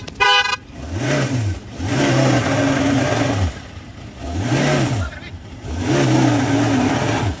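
Ford Endeavour 3.2 five-cylinder diesel revving up and dropping back four times in a row as the SUV, stuck deep in mud, strains to pull itself out.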